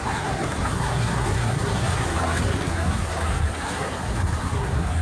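Sea water rushing and splashing beside a small aluminium fishing boat, over a steady low rumble, with wind on the microphone.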